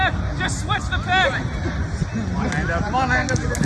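Several short shouted calls from distant voices of players and spectators, over a low steady rumble.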